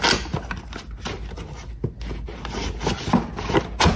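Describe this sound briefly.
Paper, cardboard and plastic board-game pieces handled and set into their box.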